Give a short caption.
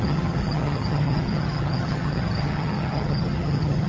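Outdoor ambience of insects chirping in a steady pulsing rhythm over a low rumble.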